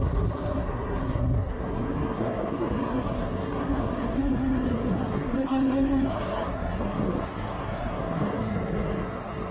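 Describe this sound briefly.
Zero 11X dual-motor electric scooter under way: a steady hub-motor whine that glides up and down in pitch as speed changes, over wind and tyre noise on the road. A few thumps come from bumps in the road.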